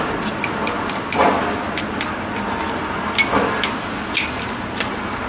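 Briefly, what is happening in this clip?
Handling noise from a nylon CAT tactical tourniquet: irregular clicks and taps from its aluminum windlass rod and plastic buckle, with the nylon strap rustling and sliding now and then.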